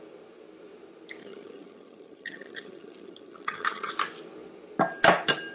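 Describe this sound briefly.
Raw eggs tapped one after another on the rim of a porcelain bowl: sharp cracks, often two in quick succession, each leaving a brief ring from the bowl. Between the taps come softer rustling sounds as the shells are pulled apart and the eggs drop in.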